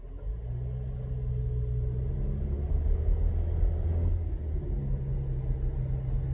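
Volkswagen T-Cross Highline pulling away and accelerating, heard from inside the cabin: engine and road rumble building up. There is a brief dip about four and a half seconds in as the gearbox shifts up.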